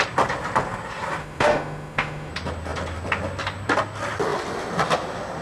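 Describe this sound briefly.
Skateboard wheels rolling on concrete.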